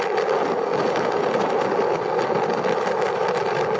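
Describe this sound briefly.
Embraer E190 airliner's twin turbofan engines running as it rolls out after touchdown: a steady, even jet rush.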